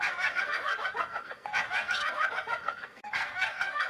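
Rapid clucking calls like a group of chickens, in repeating bursts of quick notes about every second and a half.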